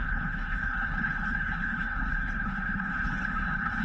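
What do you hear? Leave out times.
Cruiser motorcycle riding at a steady speed: the engine running and wind and road noise, steady throughout with no revving or gear changes, picked up by a camera mounted low beside the front wheel.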